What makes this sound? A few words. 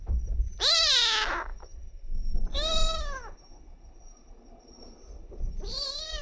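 kitten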